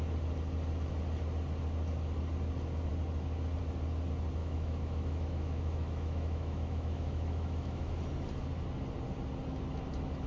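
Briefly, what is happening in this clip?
Scania single-deck bus diesel engine under way, heard inside the cabin from the rear seats.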